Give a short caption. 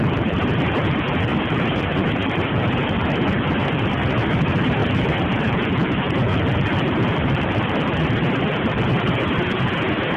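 Steady, loud rush of wind on the microphone of a Suzuki TL1000R sport motorcycle riding at speed, with the bike's running engine mixed into the noise.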